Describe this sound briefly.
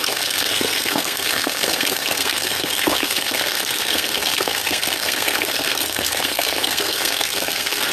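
Small shallow stream babbling steadily, a dense patter of tiny splashes and trickles over an even rush of water.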